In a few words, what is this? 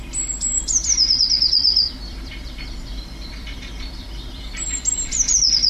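songbird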